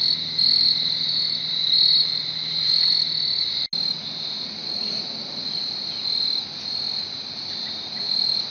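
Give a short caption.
Evening chorus of crickets.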